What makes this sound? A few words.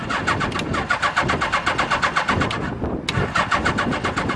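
motorcycle engine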